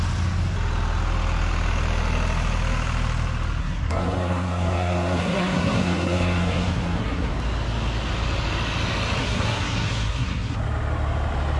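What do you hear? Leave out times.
Vintage farm tractors driving past one after another, their engines running with a steady low chug. The engine note changes several times as one tractor passes and the next one comes up.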